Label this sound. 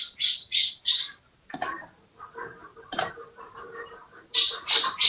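bird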